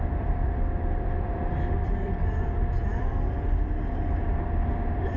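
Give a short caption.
Steady road and engine noise of a moving car heard from inside the cabin, with a heavy low rumble and a thin steady tone above it.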